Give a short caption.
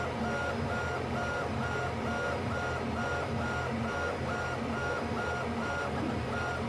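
QIDI Q1 Pro 3D printer printing, heard faintly.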